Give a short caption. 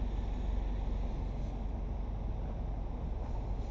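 Steady low rumble of city street noise and wind on a body-carried camera, with five sharp handling knocks spread through.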